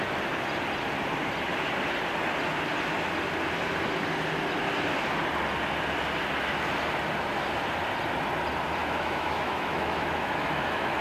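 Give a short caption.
Boeing 737-800's CFM56-7B turbofan engines running at taxi idle as the airliner taxis after landing: a steady rushing hum.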